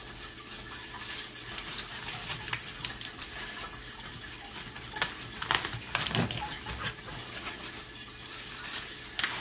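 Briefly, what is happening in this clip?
Wet mustard green leaves being pressed and packed by hand into a large glass jar, making irregular crackling and rustling with light knocks against the glass.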